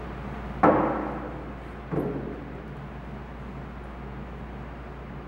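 Two dumbbells set down one after the other on a metal dumbbell rack: two sharp clanks about a second and a half apart, the first louder, each ringing out briefly.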